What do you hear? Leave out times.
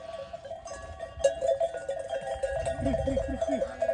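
Many livestock bells on a grazing sheep flock clanking and ringing together without a break.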